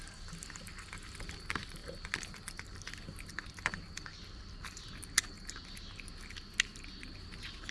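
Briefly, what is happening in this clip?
A cat chewing and licking wet cat food from a plastic tray: many small, irregular clicks.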